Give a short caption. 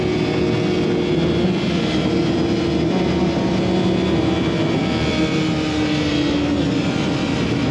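A 2005 Yamaha YZF-R6's inline-four engine with a Yoshimura exhaust, running steadily at high revs.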